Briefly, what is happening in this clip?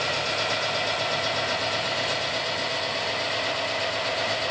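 Heavy diesel engine noise with scattered sharp clicks and knocks.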